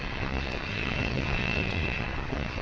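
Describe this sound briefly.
Dirt bike engine running under load, its pitch rising and falling again and again as the throttle is worked along the trail, heard from a helmet-mounted camera.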